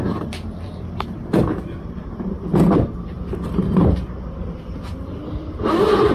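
Hollow knocks and bumps of a plastic tanquinho (small top-loading washing machine) cabinet being tipped upright and set down on a concrete floor: three sharp knocks about a second apart, then a longer, rougher handling noise near the end.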